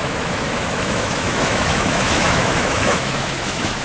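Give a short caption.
Sea waves breaking and washing over volcanic shore rocks.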